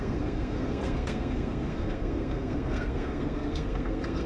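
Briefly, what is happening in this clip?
Scattered light metallic clicks and ticks as the mounting screw of a gas furnace's flame sensor is loosened at the burner.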